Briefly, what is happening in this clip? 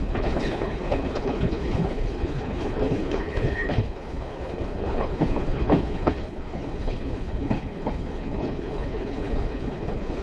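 DEMU (diesel-electric multiple unit) passenger train running along the track, heard from on board: a steady running noise with wheels clicking and knocking over rail joints, and a few brief wheel squeals.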